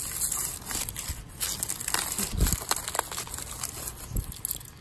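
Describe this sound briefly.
Knife working through the base of a Madagascar palm (Pachypodium lamerei) pup to cut it from the parent plant: faint crackling and crunching.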